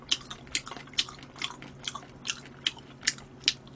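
Close-miked chewing of spicy chicken feet: a run of short, wet clicking mouth sounds, about two or three a second.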